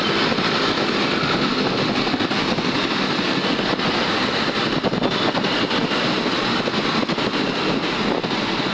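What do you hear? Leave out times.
Steady road traffic noise heard on the move, with wind on the microphone, passing close beside a coach among motorcycles and cars.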